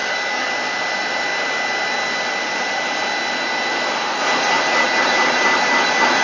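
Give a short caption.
Steinel hot-air gun running steadily.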